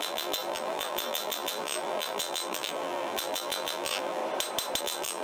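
Hand hammer striking a chisel held on red-hot steel over an anvil: a quick run of ringing metal blows, about three to four a second, that stops shortly before the end.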